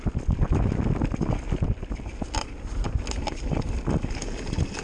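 Mountain bike running fast down a rocky dirt trail: tyres rolling and crunching over dirt and stones, with irregular knocks and rattles as the bike hits bumps, and wind buffeting the microphone.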